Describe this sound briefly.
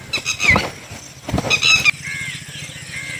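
Breath blown onto glowing charcoal under a grill.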